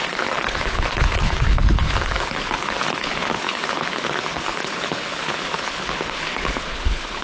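Rain falling, with irregular sharp raindrop taps close by over a steady hiss of rain. A low rumble swells and fades between about a half and two seconds in.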